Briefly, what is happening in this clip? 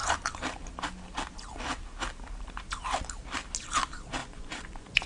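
Close-up crunching and chewing of frozen jelly, many sharp crisp bites one after another.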